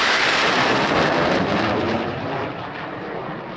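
Jet noise from an F/A-18 Hornet fading away after a close pass: a rumble with no clear tone in it that dies down steadily over a few seconds, its hiss falling away first.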